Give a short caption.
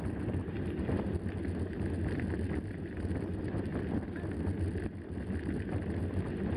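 Steady wind buffeting the microphone of a camera mounted on a moving mountain bike, over the continuous crunch and rattle of knobby tyres rolling on a gravel road.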